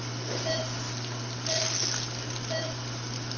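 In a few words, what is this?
patient monitor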